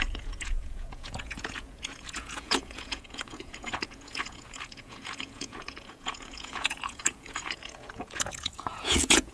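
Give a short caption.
Close-miked eating sounds of a person chewing and biting creamy spaghetti and braised chicken, a steady run of small wet mouth noises.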